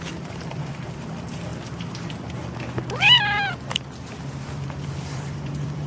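A domestic cat meowing once, about halfway through: a short call that rises and then falls in pitch. A steady low hum runs underneath.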